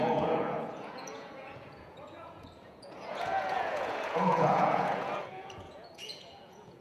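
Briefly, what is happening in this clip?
Live game sound in a basketball gym.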